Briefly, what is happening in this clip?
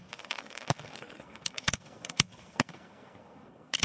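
Aerial fireworks going off: a string of sharp bangs at uneven intervals.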